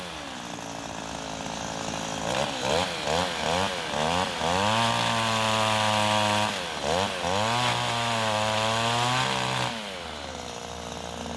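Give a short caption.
Husqvarna electric pole saw (power pruner) whining at full speed.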